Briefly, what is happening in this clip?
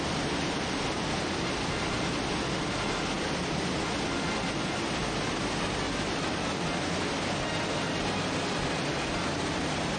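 Mountain river and waterfall rushing through a rocky gorge: a steady, unbroken rush of white water.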